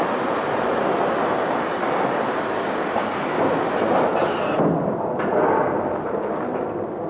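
Horizontal flow-wrap packing machine running while it wraps chickens in film: steady mechanical noise with a few faint knocks. About five seconds in, the sound loses its hiss and turns duller.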